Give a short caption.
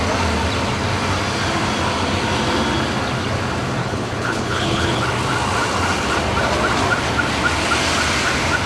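Steady rumble of road traffic.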